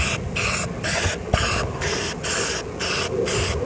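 Aerosol spray can of primer for plastics spraying in a quick series of short bursts, about ten hisses each cut off after a fraction of a second. This is the stop-and-start technique meant to save paint and give solid coverage without runs.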